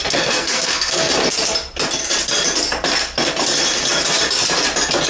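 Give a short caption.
Metal bottle caps clattering and clinking as they are fed in batches down a copper pipe into a glass-fronted shadow box, landing on the growing pile of caps at the bottom. The rattle runs almost without a break, with a few short lulls between batches.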